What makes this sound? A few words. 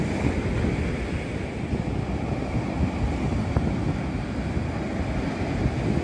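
sea waves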